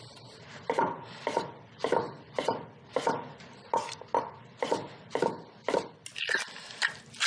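Chef's knife slicing a ripe tomato on a wooden cutting board: a steady run of cuts, about two a second, each ending in a sharp knock of the blade on the board, starting about a second in.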